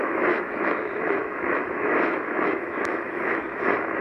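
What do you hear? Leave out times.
AM radio tuned to 890 AM playing steady static hiss.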